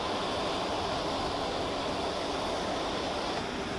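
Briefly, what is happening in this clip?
Steady loud jet roar and whine of a C-17 Globemaster III running on the ground.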